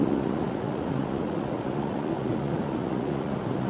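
Steady low room noise in a pause between spoken sentences, with the last word's echo fading in the first half second.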